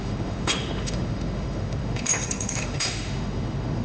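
Glass beer bottles clinking as they are handled and set on a bar top: a light clink about a second in, then a quick run of clinks past the halfway mark ending in one sharp click.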